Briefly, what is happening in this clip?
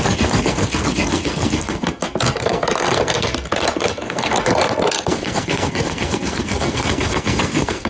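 Crinkling and rustling of clear plastic wrap handled by fingers, a dense crackle full of small clicks and taps.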